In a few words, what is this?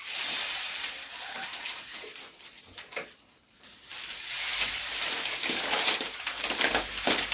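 foil balloon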